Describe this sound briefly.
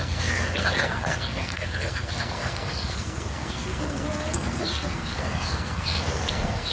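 Rat terrier mother and her five-to-six-week-old pups at rough play, heard faintly: soft scuffling and small dog sounds.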